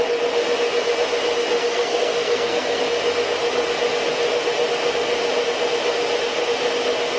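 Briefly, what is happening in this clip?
Electric stand mixer running at a steady speed, beating butter and sugar together.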